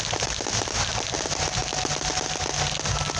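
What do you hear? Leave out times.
Fireworks going off in a dense barrage: rapid, continuous crackling and popping from many shells, comets and ground fountains at once, over a low rumble.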